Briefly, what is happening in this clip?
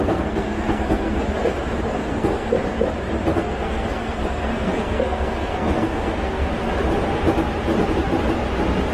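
Toei 5300-series commuter train running at speed, heard inside the passenger car.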